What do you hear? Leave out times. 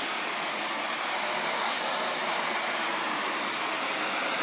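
Pressure washer spraying a fan jet of water onto wooden deck boards.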